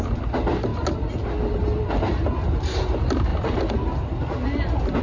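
Electric train running along the line: a steady low rumble from the wheels and running gear, with irregular sharp clicks of the wheels passing over rail joints.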